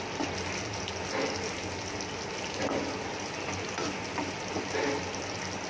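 Thick, reduced egg curry sizzling gently in a pan on a low flame while a spatula stirs it, with a few light scrapes and taps of the spatula against the pan.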